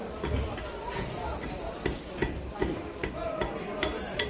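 Knife blade scraping the scales off a small snakehead fish on a wooden chopping block, in quick repeated strokes about two or three a second.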